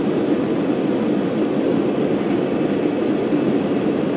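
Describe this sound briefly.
Steady airliner cabin noise in flight: jet engines and airflow rushing past the fuselage, heard from a window seat over the wing.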